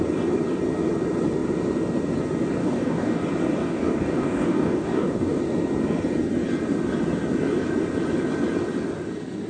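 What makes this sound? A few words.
furnace burner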